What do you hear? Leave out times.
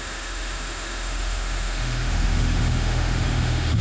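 Electric drill with a step bit boring pilot holes through a van's sheet-steel roof, in two runs.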